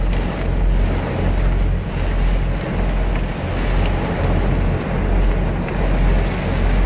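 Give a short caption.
Heavy rain drumming on a Kenworth semi-truck's cab and windows, heard from inside the cab, over the low steady hum of the idling truck.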